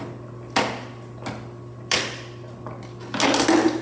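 Drinking from a plastic water bottle: two sharp crackles about one and two seconds in, then a quick run of clicks near the end as the bottle is handled.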